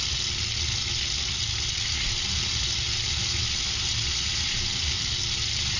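Tap water gushing full on into sinks: a loud, steady rush with a deep rumble under a hiss.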